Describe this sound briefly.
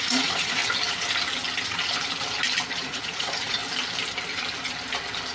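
Breaded chicken drumsticks deep-frying in oil in a pot.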